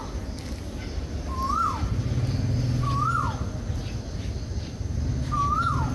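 An animal's call, a short whistle that rises and then drops in pitch, repeated four times about every two seconds. A low steady hum comes in about two seconds in.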